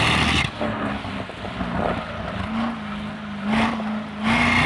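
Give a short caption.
2005 Corvette Z51's LS2 V8 under hard driving, its pitch rising and falling again and again as the throttle is applied and lifted between cones.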